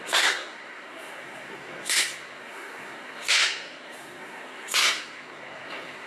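Four short sharp cracks with a hissing tail, about a second and a half apart, each fading within a fraction of a second, in time with fists thrust at the camera.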